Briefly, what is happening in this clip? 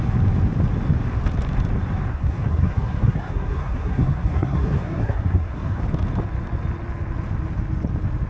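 Wind buffeting the microphone of a camera on a moving bicycle, over the rumble of tyres rolling on an asphalt path, with a few light knocks along the way.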